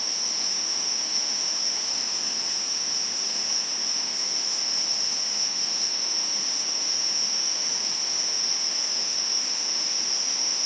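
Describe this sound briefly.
Hundreds of farmed crickets chirping together, their calls merging into one continuous, unbroken high-pitched trill that stays at a steady level.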